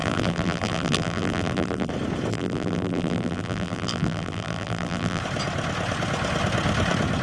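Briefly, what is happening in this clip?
Small diesel engine of a water-well drilling rig running steadily while drilling.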